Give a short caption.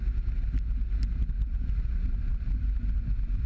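Steady low rumble of wind buffeting and road noise from a vehicle driving a wet gravel dirt road, picked up by an outside-mounted camera.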